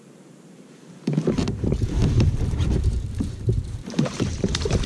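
Low and quiet at first, then about a second and a half in a sudden loud rumble of knocks and rustles from the kayak and fishing gear as a hooked bass is fought on a bent rod. From about three and a half seconds in, a hissing splash joins in as the fish thrashes at the surface.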